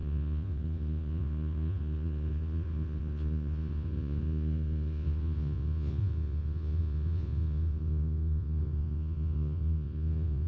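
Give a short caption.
Motorcycle engine running steadily under way on a trail.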